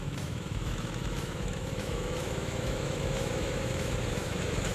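Motorcycle engine running as it rides along a dirt trail, with a steady low rumble. A faint engine tone grows clearer about halfway through.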